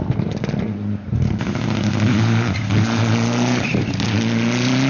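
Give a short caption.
Turbocharged four-cylinder rally cars, Mitsubishi Lancer Evolutions among them, driven flat out along a dirt stage. The engines rev up through the gears again and again, with the pitch dropping back at each shift and the sound easing between cars.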